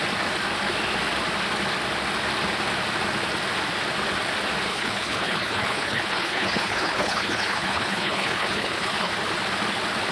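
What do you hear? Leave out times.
Small spring-fed cascade spilling from a cave mouth over rocks into a pool: a steady rush of falling and running water.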